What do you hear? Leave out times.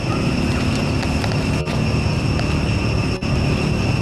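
Steady, high-pitched drone of insects such as crickets or cicadas, holding two constant tones, with a few faint ticks.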